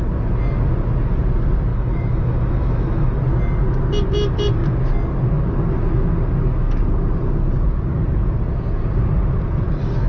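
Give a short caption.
Steady low cabin rumble of a Honda City's 1.5-litre i-VTEC petrol engine and tyres cruising at highway speed.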